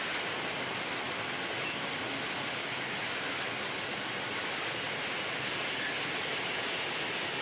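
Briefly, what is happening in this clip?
A freight train of open-top coal wagons rolling past on the rails: a steady rush of wheel and rail noise.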